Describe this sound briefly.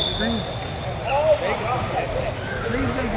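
Busy wrestling hall: many voices of coaches and spectators echo together, with repeated short squeaks of wrestling shoes on the mat.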